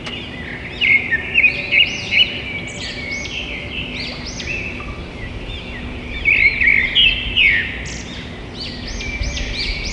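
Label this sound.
birds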